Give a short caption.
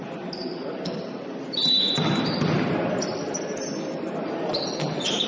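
Basketball game play: a basketball bouncing and sneakers squeaking on the court, with players' voices.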